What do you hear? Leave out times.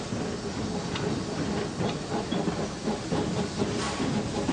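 A 1925 Baldwin narrow-gauge steam locomotive on the move, heard from on board: a steady hiss of steam over the running noise.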